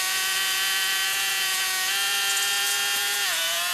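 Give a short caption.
Two-stroke chainsaw running at high revs.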